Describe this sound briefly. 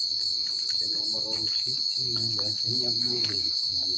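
Crickets trilling in a steady, unbroken high-pitched chorus.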